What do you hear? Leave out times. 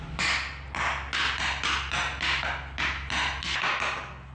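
Hockey stick blade knocking against a hockey handling ball and scraping on a concrete floor during quick stickhandling.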